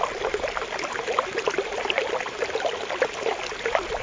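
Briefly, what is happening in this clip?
Shallow water running steadily through a cut in a mud bank, trickling and splashing, with a dense patter of small splashes from the many puti fish carried in the flow.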